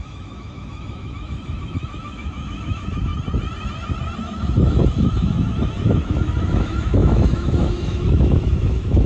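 Electric multiple-unit passenger train passing close on the near track, with an electric whine. From about four and a half seconds in, heavy wheel clatter over the rail joints sets in and grows louder.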